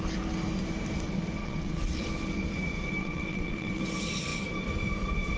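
Stadler Flirt electric multiple unit rolling slowly past, a low rumble under a steady high-pitched whine, with two short hisses about one and a half and three and a half seconds in; the rumble grows louder near the end.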